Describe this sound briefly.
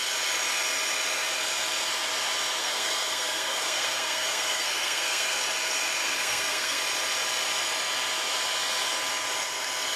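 Handheld electric heat gun running steadily: a constant blower hiss with a faint steady motor whine, heating a Kydex sheet until it softens for forming.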